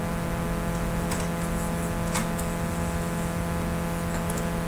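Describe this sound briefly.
Steady low electrical hum.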